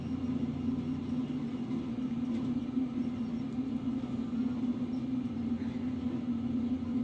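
Steady low mechanical hum with a faint rumble under it.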